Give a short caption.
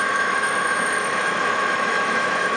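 Metal lathe running steadily with a steady whine while a boring bar cuts the inside of a new steam pipe ring's bore, enlarging it toward 2.5 inches.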